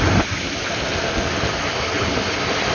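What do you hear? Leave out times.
1976 Ford Bronco's small-block Ford V8 idling steadily, warmed up to operating temperature.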